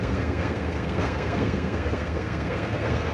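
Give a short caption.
Cab of X class diesel-electric locomotive X31 under way with a goods train: the engine runs steadily under the clatter of the wheels on the track.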